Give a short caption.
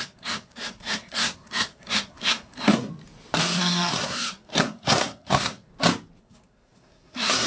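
Cordless drill boring into a plywood subfloor panel laid over steel framing, in three spells.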